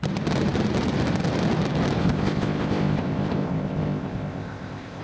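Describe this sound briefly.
Building implosion.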